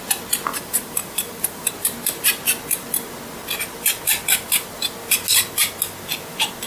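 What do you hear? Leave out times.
Flour being sifted into a glass bowl.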